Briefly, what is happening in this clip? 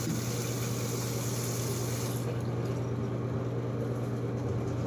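A steady low hum under a rushing hiss.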